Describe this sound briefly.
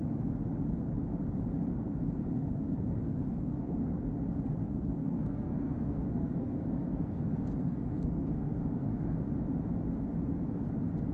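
Steady cabin noise of a Boeing 737 jetliner in cruise: engine and airflow noise heard from inside at a window seat. It is a constant low drone that does not change.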